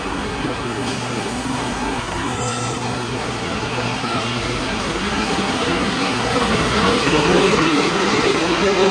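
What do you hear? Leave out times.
Santiago Metro Line 1 rubber-tyred train moving along the platform.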